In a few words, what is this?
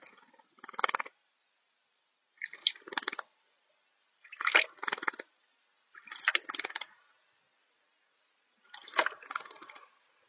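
bathing bird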